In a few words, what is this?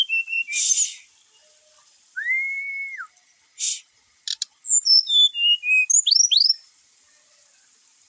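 flycatcher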